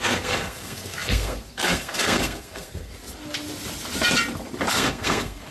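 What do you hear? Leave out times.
Digging by hand in a dirt and rubble floor: a shovel scraping through loose earth and stones.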